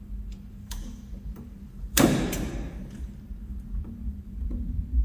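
Scattered light clicks and knocks from copper cable cores being handled and fitted into the terminals of an isolator switch in a metal enclosure, with one louder knock about two seconds in. A steady low hum runs underneath.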